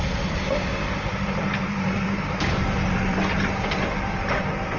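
JCB backhoe loader's diesel engine running steadily as its bucket knocks down a brick wall, with a few sharp knocks of bricks and rubble, the clearest about two and a half seconds in.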